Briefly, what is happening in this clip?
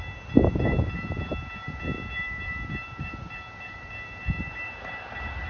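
Metra diesel commuter train approaching and pulling into the station, its engine and wheel rumble growing steadily louder. A steady high tone sounds through most of it.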